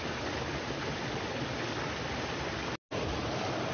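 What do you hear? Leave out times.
Mountain stream water rushing and splashing steadily over rocks.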